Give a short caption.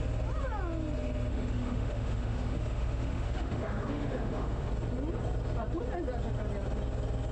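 Steady low rumble of diesel construction machinery running on a building site, with voices heard over it.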